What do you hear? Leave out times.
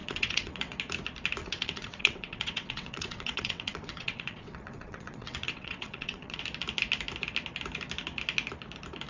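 Continuous typing on a custom Alice-layout mechanical keyboard with an acrylic case and full acrylic plate, lubed and filmed Everglide Waterking linear switches and PBT keycaps: a soft, thocky clatter of keystrokes, the soft quality coming from slightly overlubed switches.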